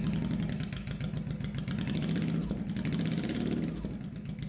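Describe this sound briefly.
Honda Shadow Sabre V-twin with Vance & Hines Longshots exhaust firing up at once and settling into a steady idle.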